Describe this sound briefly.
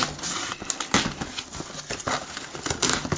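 A cardboard shipping box being handled and torn open by hand.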